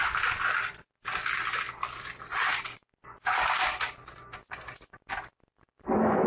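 Parchment paper crinkling and rustling in several short bursts as dough balls are pressed down onto a lined baking tray. A brief louder, lower sound comes near the end.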